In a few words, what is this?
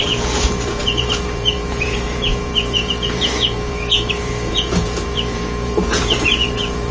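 chicks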